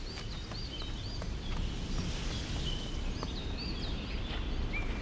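Small birds chirping, short high rising-and-falling notes repeated in quick runs, over a steady background hiss.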